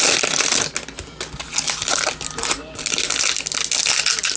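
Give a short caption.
Foil wrappers of Topps Chrome baseball card packs being torn open and crinkled by hand, in repeated crackling bursts with short pauses between them.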